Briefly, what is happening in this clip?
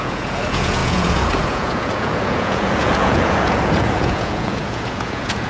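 A car driving past close by.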